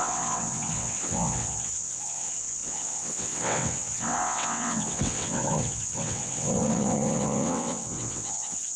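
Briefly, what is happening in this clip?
African buffalo bulls bellowing and grunting in several drawn-out calls while fighting.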